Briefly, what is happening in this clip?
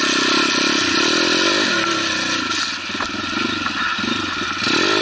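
Off-road dirt bike engine running hard as the bike is ridden over sand and dirt tracks. Its pitch rises and falls with the throttle.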